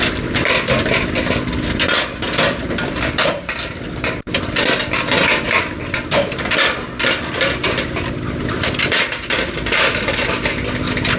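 Irregular metallic clanking and clinking from a river-current paddle wheel with sheet-metal blades on steel arms and its chain and gear drive as it turns in the current, over a steady low hum.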